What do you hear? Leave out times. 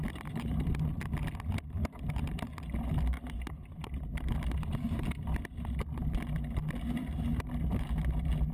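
Wind buffeting an action camera's microphone during a mountain bike ride over a rough dirt singletrack. There is a continuous low rumble, with frequent knocks and rattles from the bike jolting over bumps and roots.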